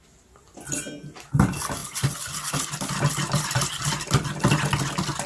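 Wire balloon whisk beating melted soap-base cream in a stainless steel bowl. It is a fast, continuous clinking and scraping of wire on metal that starts about one and a half seconds in. The mix is being whipped with colouring toward a whipped-cream consistency.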